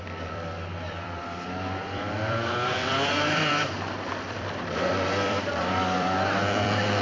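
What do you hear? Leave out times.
Kids' racing kart engines revving up as the karts accelerate and dropping back as they lift off for the corners, again and again, the pitch climbing with each acceleration.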